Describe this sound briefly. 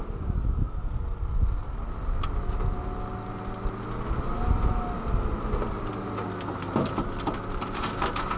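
Hyundai Trago 25-tonne dump truck tipping its load.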